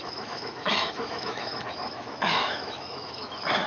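Crickets chirping steadily in the grass, with three short rushing noises about a second and a half apart from a dog close to the microphone at its freshly dug den.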